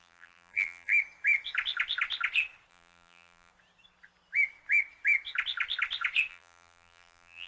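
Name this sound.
bird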